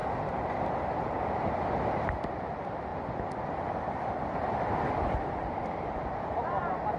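Muddy flash-flood water rushing past in a continuous low roar. Raised human voices call out over it near the end.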